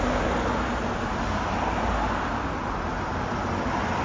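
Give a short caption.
Road traffic: cars passing one after another, their tyre and engine noise swelling and fading over a steady hum.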